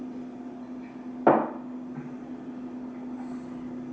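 A stemless drinking glass set down on the tabletop with a single sharp knock about one and a half seconds in, over a steady low room hum.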